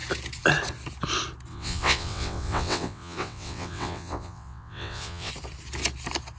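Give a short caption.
Paper inserts and packaging being handled by hand: light rustling with many scattered small clicks and taps.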